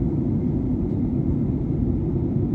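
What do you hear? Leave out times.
Steady cabin noise of a Boeing 737-800 in flight: a deep, even rumble of the engines and rushing airflow heard through the fuselage, with a faint steady high whine over it.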